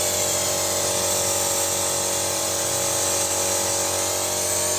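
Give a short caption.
Small electric motor running steadily, with a constant whine over a strong hiss.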